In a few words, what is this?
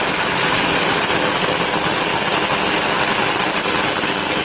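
firecrackers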